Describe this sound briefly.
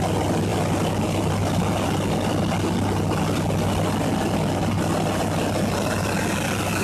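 Bristell light aircraft's engine and propeller running steadily in level flight, heard from inside the cockpit as a constant drone with rushing airflow.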